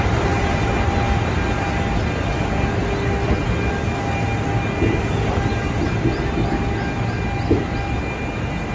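E233 series electric train at a station platform, its onboard equipment giving a steady hum over a low rumble. One short thud comes near the end.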